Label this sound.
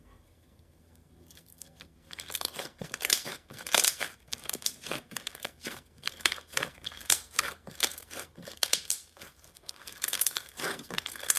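slime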